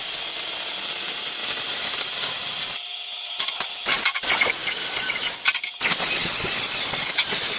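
Electric arc welding on steel: the steady crackling hiss of the arc for about three seconds, a short pause, then more runs of the same hiss, the last starting about six seconds in.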